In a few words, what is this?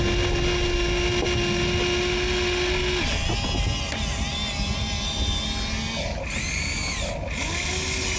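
RC excavator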